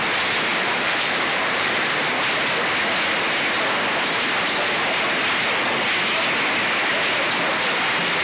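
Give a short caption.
Hailstorm: hail and heavy rain pelting the pavement and parked cars, a loud, steady, dense hiss.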